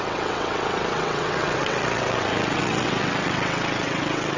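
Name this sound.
engine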